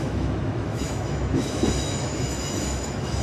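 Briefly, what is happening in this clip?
Northern electric multiple unit running slowly over curved track: a steady low rumble with a few knocks.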